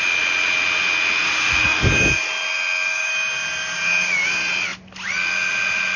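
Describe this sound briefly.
Bosch GDX18V-1600 cordless 2-in-1 impact driver/wrench with a brushed motor, run with no load.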